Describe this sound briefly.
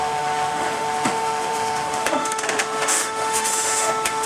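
Rear-loader garbage truck's hydraulic compactor running with a steady whine, while bulky rubbish clatters and cracks as it is packed.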